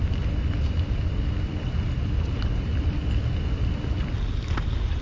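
Steady patter of light rain, joined about four and a half seconds in by a few sharp footstep clicks on the wet trail.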